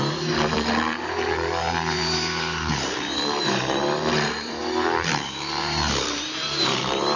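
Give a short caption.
Align T-Rex 600E electric RC helicopter in aerobatic flight: motor whine and rotor noise rising and falling in pitch over and over as its load changes through the stunts.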